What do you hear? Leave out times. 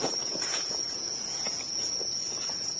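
A steady, high-pitched drone of forest insects, with soft rustling and scraping as a knife digs into soil and dry leaf litter.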